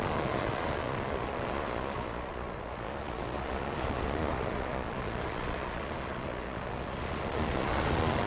Imowzod, Ponso no Tao - Aircraft flying through
Aircraft flying through, Traffic Sound
Zoom H2n MS +XY